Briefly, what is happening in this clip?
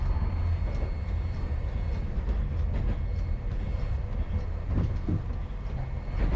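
Hankai Tramway streetcar running along the track, heard from inside the car: a steady low rumble with scattered clicks of the wheels over rail joints.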